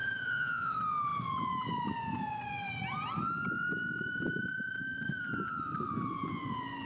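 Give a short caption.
Fire truck siren wailing in repeated cycles: each one jumps up quickly, holds briefly.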